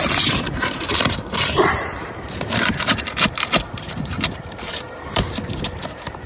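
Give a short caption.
Flat metal shingle-removal bar scraping and prying under three-tab asphalt shingles to break their seal and release them.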